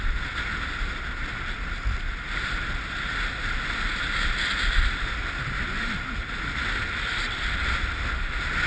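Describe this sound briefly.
Snowboard sliding and carving on groomed packed snow: a steady scraping hiss that swells with each turn, with wind rumble on the body-mounted action camera's microphone.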